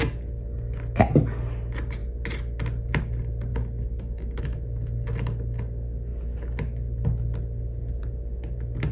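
Irregular small clicks and taps of screws and the plastic connector housing being handled as the screws are set into the back of a Legrand L21-30C twist-lock connector, over a steady low hum.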